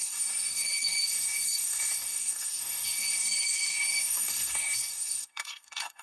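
A handheld cordless power tool runs with a steady high-pitched whine, then cuts off abruptly near the end, followed by a few short clicks.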